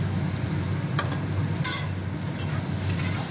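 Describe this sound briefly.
Sliced onions and dried red chillies frying in oil in a metal wok, sizzling steadily over a low steady hum.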